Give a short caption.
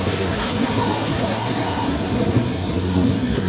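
Steady rumble and hiss of a passenger train running, heard from inside the coach's corridor.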